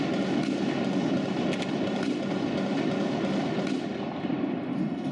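Gunfire during a firefight: a dense, continuous crackle of shots, with several sharper, louder single shots standing out.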